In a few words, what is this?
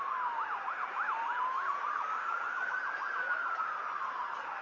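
siren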